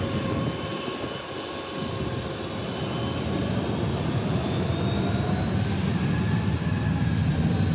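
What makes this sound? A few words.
jet engine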